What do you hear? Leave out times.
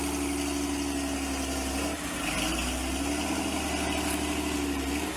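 Ferrari Berlinetta Boxer's flat-twelve engine running as the car pulls away at low speed, its pitch rising and falling several times with the throttle.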